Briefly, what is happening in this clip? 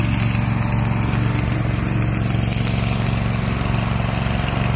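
Automatic arc-welding machine working along a railway rail: a steady low machine drone with the hiss and crackle of the welding arc over it.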